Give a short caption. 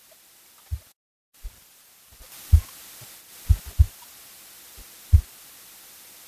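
Low, dull thumps at irregular intervals, about nine of them, over a faint steady hiss.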